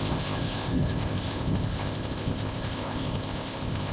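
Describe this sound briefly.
Heavy rain and wind from a rain-wrapped tornado pounding a moving vehicle, heard from inside the cabin, with a steady low rumble underneath.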